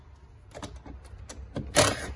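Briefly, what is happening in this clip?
Cordless impact wrench hammering on the bolts at the top mount of a rear shock absorber, in two bursts.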